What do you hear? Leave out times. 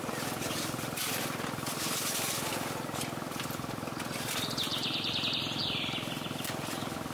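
Outdoor ambience.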